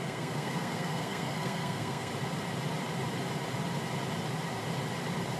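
Steady flight-deck noise of a CRJ700 airliner in flight on approach: an even rush of airflow and engine noise inside the cockpit, with no change through the whole stretch.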